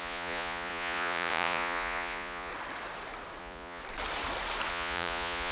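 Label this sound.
waves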